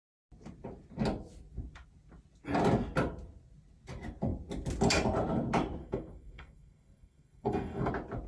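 Steam pipe fittings being worked by hand overhead: irregular bursts of metal scraping, clicking and knocking, the loudest about four and a half seconds in.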